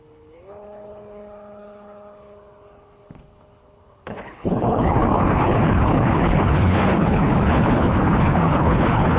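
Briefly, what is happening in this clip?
Model airplane motor and propeller heard from a camera on the plane.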